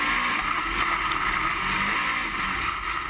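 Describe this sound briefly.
A dirt-track race car's engine under racing load, heard from inside the cockpit, its note rising and falling through the corners under a heavy rush of wind and road noise.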